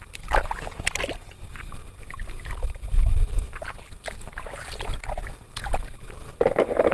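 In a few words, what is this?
river water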